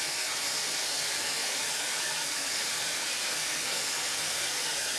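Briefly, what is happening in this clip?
Hand-held gas-oxygen glassworking torch burning with a steady hiss.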